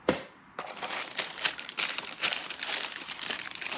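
Plastic packaging crinkling and rustling continuously as fishing-lure packs are handled and drawn out of a box, after a single sharp click just before.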